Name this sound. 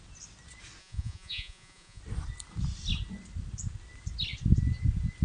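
bird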